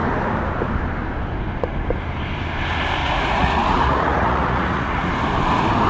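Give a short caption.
Road traffic: cars passing one after another, each swelling and fading.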